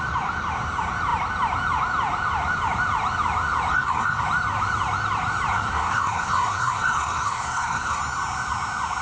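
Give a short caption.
Emergency vehicle siren.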